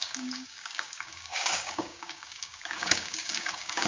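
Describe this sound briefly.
Shredded salted fish frying in hot oil in a wok.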